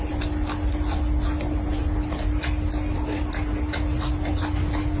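Close-miked eating: chewing and crunching with irregular crisp mouth clicks while a fresh red chili pepper is bitten, over a steady hum.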